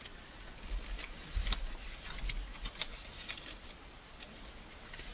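Small paper circle tabs being folded and handled by hand on a desk: soft paper rustling with scattered light clicks and taps, the sharpest about one and a half seconds in.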